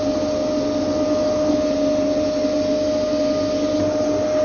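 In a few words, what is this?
vacuum cleaner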